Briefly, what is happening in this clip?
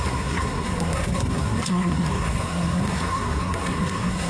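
Mercury outboard motor running steadily at trolling speed: a low, even hum under wind and water noise.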